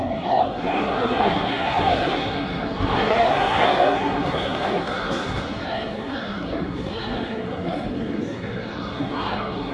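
Voices and chatter of spectators in a large gym, with a single short blast of a referee's whistle near the end, the signal to start wrestling again.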